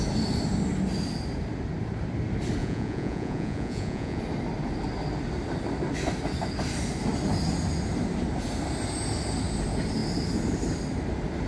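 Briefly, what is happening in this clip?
Double-stack container train rolling across a steel girder bridge: a steady rumble of wheels on the rails, with short high-pitched wheel squeals coming and going.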